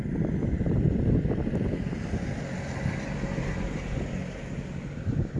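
Wind buffeting the microphone with a low, uneven rumble. Behind it, a vehicle passes on the road, swelling toward the middle and fading again.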